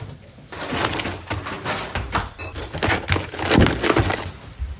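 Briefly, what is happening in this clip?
Irregular knocks and rustling of objects being handled.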